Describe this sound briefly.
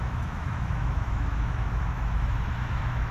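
Steady outdoor background noise.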